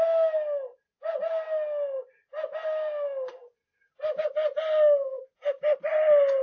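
Owl hoots imitated by blowing into cupped hands: five long hooting notes of about a second each, each sliding slightly down in pitch, the later ones opening with a few quick short notes.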